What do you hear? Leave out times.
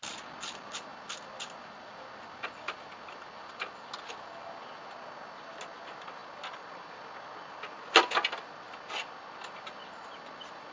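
Light metallic clicks and taps of a throttle cable and hand tools being handled over a small garden tractor engine.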